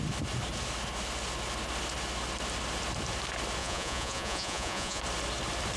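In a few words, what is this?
background noise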